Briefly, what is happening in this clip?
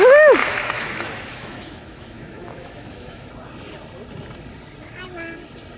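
Spectators in a gym: steady background chatter.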